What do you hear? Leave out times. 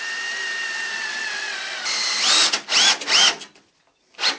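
Cordless drill/driver driving wood screws through a swivel caster's steel mounting plate into a multiplex block.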